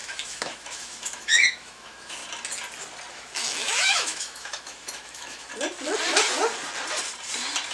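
Fabric carrying bag being handled and unzipped: rustling of the bag and a zipper being pulled, with a short squeak about one and a half seconds in.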